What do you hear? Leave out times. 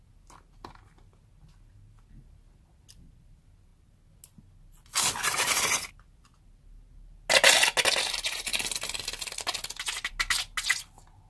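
Small decorative gravel ticking against its jar.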